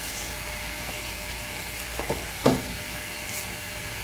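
Two small clicks from a revolver's metal trigger parts being worked between the fingers, the second louder, over a faint steady hum.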